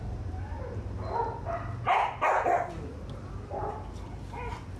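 A dog barks twice in quick succession about two seconds in, loud and sharp, with softer short whines or yips before and after.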